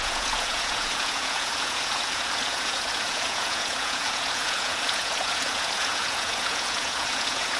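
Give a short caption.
Shallow creek running over stones, a steady babble of water from a small riffle.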